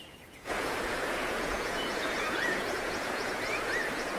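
Steady rush of a river's flowing water, starting suddenly under a second in, with a bird giving short wavy whistled calls a few times over it and faint high chirps.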